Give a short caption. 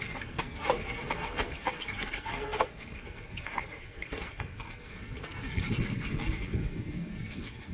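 Electric mountain bike rattling and knocking as it rolls down rough grassy ground: frequent sharp knocks from the bike over a steady rush of tyre and wind noise.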